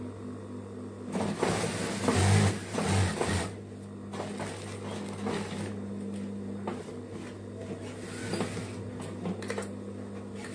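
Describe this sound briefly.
Industrial lockstitch sewing machine stitching a garment: its motor hums steadily, with several short bursts of fast stitching as the fabric is fed through.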